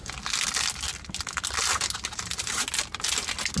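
Shiny plastic protein-bar wrapper being opened by hand, crinkling with a run of irregular crackles.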